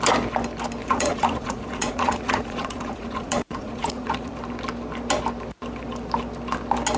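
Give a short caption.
Whisk clicking and scraping against the inside of a metal saucepan in quick, irregular taps as egg yolks are stirred into hot milk for a custard filling.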